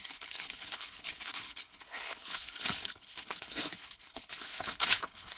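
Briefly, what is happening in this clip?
Cardboard box being opened by hand.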